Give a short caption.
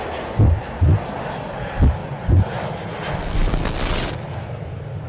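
Steady jet airliner engine noise.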